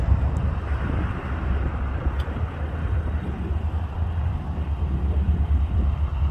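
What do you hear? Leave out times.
Steady low rumble of an Embraer E175's twin CF34 turbofan engines heard from beside the airfield as the airliner touches down and rolls out along the runway.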